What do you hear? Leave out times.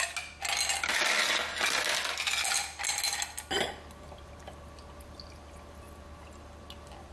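Ice cubes tumbling into a stemmed glass, clinking and rattling against the glass and each other in two long bursts. The rest is quieter.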